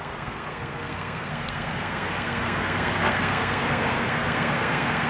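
Wheel loader's diesel engine running steadily at idle, a low even hum that grows gradually louder.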